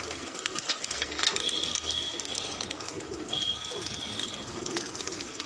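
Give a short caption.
A loft full of domestic pigeons cooing together, a continuous low wavering murmur.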